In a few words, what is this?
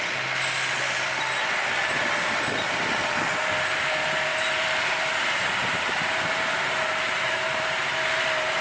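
vehicle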